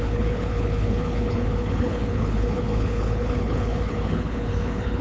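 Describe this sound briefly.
Sumitomo SH210-6 hydraulic excavator working a load into a dump truck.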